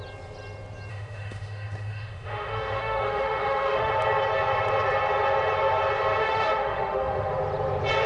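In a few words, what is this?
freight train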